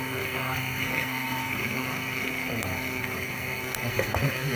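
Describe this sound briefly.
A steady low hum.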